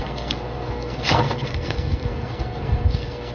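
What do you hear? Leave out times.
Paper packaging on a cornstarch brick being torn and peeled away by hand.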